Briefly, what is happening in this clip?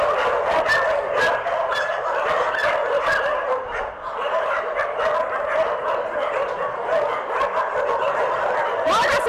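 Many kennelled dogs barking at once, a loud, continuous din of overlapping calls with no break.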